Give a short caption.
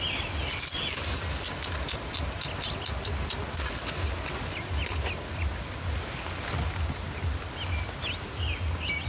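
Newly hatched Pekin ducklings peeping in short high-pitched clusters several times, with scattered clicks and rustling from the straw nest being handled.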